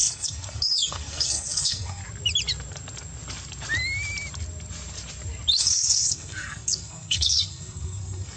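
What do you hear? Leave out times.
Newborn long-tailed macaque crying in distress: a long run of short, high-pitched cries, each rising and falling in pitch, coming one after another.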